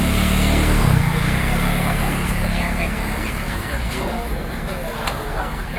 Jǐngměi St, Wenshan District - Traditional markets